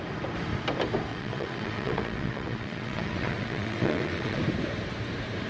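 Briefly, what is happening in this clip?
Backup alarm on construction machinery at work on the piers.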